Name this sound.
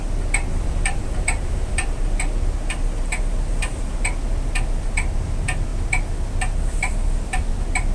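ticking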